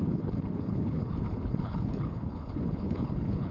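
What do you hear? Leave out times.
Wind buffeting a handlebar-mounted GoPro Hero 2 on a moving bicycle, mixed with rumble from the tyres on cracked asphalt: a loud, steady, low rushing noise.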